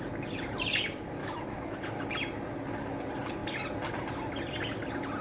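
Many birds chirping, short calls overlapping throughout, with one louder, noisier burst about half a second in.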